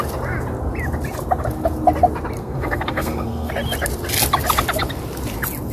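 Chickens clucking softly while foraging on bare ground, with a few short clucks about two seconds in and some light scratching ticks.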